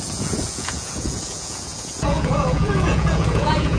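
Footsteps on a stone walkway with faint voices, then an abrupt cut about two seconds in to a louder steady low engine hum from idling tour boats with people talking nearby.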